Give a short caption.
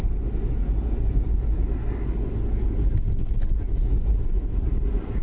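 Taxi driving along a road, heard from inside the cabin: a steady low rumble of engine and tyres on the road surface.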